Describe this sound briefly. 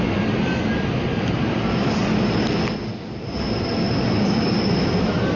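NJ Transit bilevel passenger coaches rolling past close by, a loud, steady rumble of wheels on rail.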